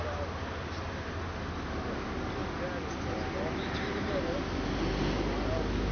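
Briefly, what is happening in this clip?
Indistinct background voices talking on and off over a steady low hum.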